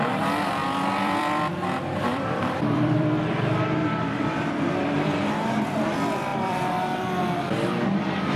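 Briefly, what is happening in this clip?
Several banger racing car engines revving and running together, their pitches rising and falling as the cars accelerate and lift off, over steady tyre and track noise.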